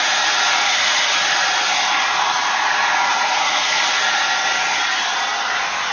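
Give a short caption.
Handheld hair dryer running continuously, a steady rush of air with a faint steady whine from its motor.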